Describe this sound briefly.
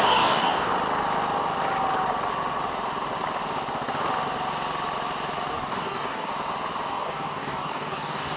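Motorcycle engine pulling away on a gravel road, its pitch climbing in steps as it shifts up through the gears.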